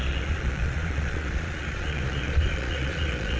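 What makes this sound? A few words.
chick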